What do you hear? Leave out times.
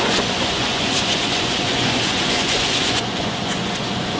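Steady kitchen background hiss and hum with a constant tone. Scattered short knocks and scrapes come from a knife working an eel on a wooden cutting board.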